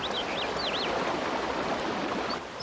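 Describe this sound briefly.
Steady splashing of a pond fountain's water jet.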